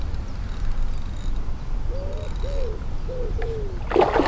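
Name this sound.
water splash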